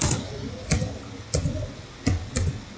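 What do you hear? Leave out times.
Computer keyboard being typed on slowly: about nine separate key clicks, unevenly spaced, as a short phrase is typed.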